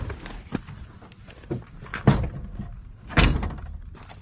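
Several knocks and thunks as someone gets out of a 1982 Chevrolet Camaro, the loudest a heavy door-shutting thunk about three and a half seconds in.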